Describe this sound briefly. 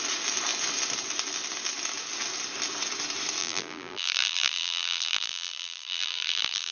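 Stick-welding arc from a DC inverter welder, a dense, steady crackle.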